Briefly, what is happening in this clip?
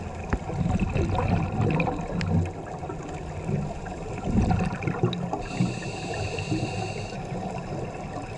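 Scuba breathing heard underwater through a regulator.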